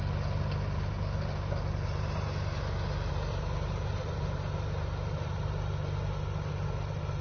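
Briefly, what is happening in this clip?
Two diesel tractors, a John Deere 5050D and a Sonalika DI 47 RX, running steadily under load while their rotary tillers churn the soil: a continuous low engine drone that grows slowly fainter.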